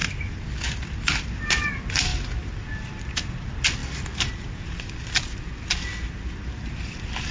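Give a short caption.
A parang (machete) chopping and scraping through grass and weeds at ground level.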